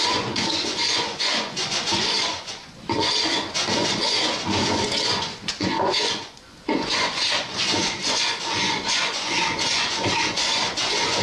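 Hand plane shaving a split firewood log, repeated rasping strokes of the blade cutting across the wood to flatten its face, with short breaks between runs of strokes, briefly around 2.5 seconds in and again around 6.5 seconds in.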